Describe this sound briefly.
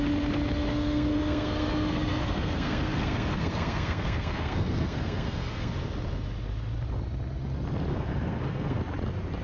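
Suzuki GSX-R1000 K5 inline-four engine running while the bike is ridden, with wind rushing over the microphone.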